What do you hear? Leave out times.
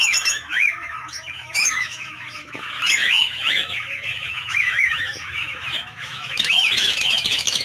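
A colony of lovebirds calling: many short, high calls overlapping without a break.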